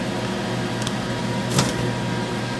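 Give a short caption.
Steady low electrical hum of running lab equipment.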